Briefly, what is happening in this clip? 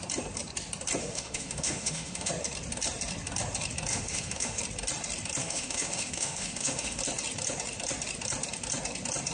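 Cowboy CB4500 heavy-duty cylinder-arm sewing machine stitching thick vegetable-tanned leather, its needle mechanism clacking in a fast, even rhythm.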